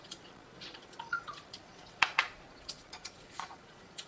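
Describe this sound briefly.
Chopsticks and tableware clicking and clinking during a meal, in scattered light taps.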